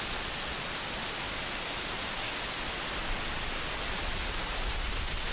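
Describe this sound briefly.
Wind in gusts: low rumbling buffets on the microphone.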